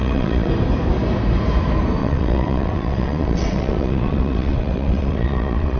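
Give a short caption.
Pullman Standard R46 subway train in an underground station: a steady rumble of wheels and motors.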